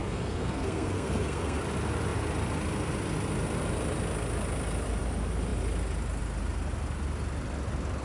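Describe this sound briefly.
Street ambience dominated by road traffic.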